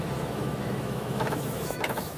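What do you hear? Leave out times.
Air-cooled flat-four engine of a late-bay VW Type 2 van running as the van drives, a steady drone.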